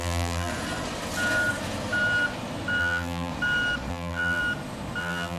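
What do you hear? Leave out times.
Diesel engines of motor graders running on a dirt earthworks.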